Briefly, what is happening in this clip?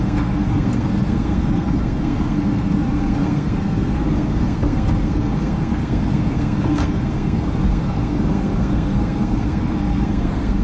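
Cabin noise of a Boeing 777-300 taxiing: the twin turbofans' steady drone at low taxi power, heard from inside the fuselage.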